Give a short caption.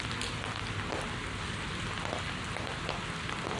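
Heavy rain hissing steadily on a city street.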